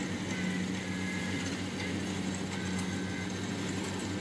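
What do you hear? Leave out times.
Kubota 70 Plus rice combine harvester running steadily while cutting rice in a flooded paddy, a constant diesel engine drone.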